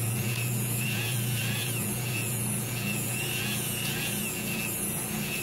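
AIO Robotics 3D printing pen's filament-feed motor running at a low speed setting as it pushes PLA filament through the heated pen: a steady low hum with a faint wavering whine above it. A faint click just under half a second in.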